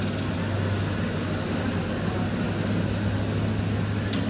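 Zamboni ice resurfacer running steadily as it floods the ice, a constant low hum over a wash of noise, with a couple of faint clicks near the end.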